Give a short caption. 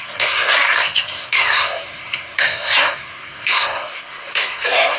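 Onion pieces frying in hot oil in a kazan, sizzling, being fried until black.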